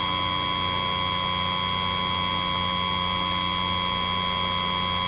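Steady electrical hum with hiss and a few faint high steady tones, unchanging throughout; no other sound.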